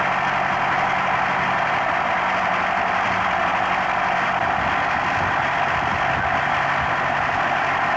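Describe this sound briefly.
Engine-driven pump of a sheep spray race running steadily, with the hiss of its spray jets.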